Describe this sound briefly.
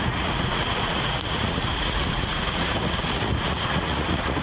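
Storm wind blowing hard across the microphone over a rough, breaking sea, a loud steady rush of noise, with a couple of faint clicks.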